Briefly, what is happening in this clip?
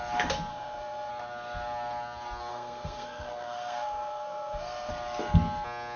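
Corded electric hair clippers buzzing steadily as they are run through a boy's hair, with a few brief knocks from handling them.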